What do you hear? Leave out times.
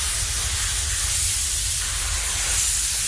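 Gravity-feed compressed-air paint spray gun hissing as it sprays a finish coat of paint, swelling and easing in long passes over a steady low rumble.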